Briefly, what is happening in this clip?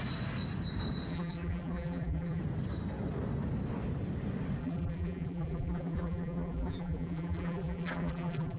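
Rail-carrying work train's flatcars rolling slowly past close by: a steady rumble of steel wheels on the track.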